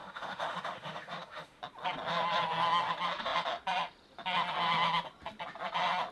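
Domestic goose honking in a long run of repeated calls, strongest from about two to four seconds in and again around five seconds, with a brief break between.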